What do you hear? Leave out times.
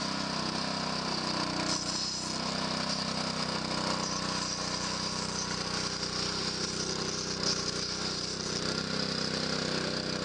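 Small engine-driven water pump running steadily, pumping water through its hose to flood a rice paddy.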